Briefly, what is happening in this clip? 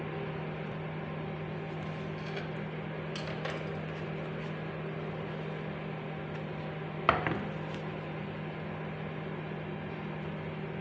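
A steady low machine hum, like a kitchen appliance or fan running, with a couple of sharp knocks of a knife against a wooden bowl while a steamed leaf-wrapped rice cake is cut.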